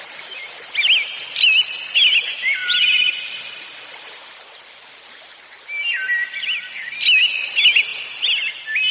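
Birds chirping and singing over a steady hiss of outdoor ambience, in two spells with a quieter lull in the middle.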